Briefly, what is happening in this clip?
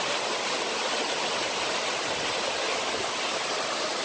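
Scatter Fall waterfall pouring: a steady, loud rush of falling water that does not let up.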